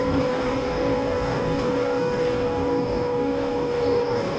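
Cab noise of an EMD WDG4D diesel-electric locomotive running at speed: the 16-cylinder two-stroke diesel engine and running gear make a loud, steady drone with a steady whine over it.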